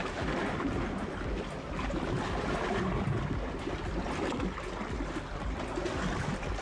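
Water lapping and sloshing against concrete, a steady irregular wash.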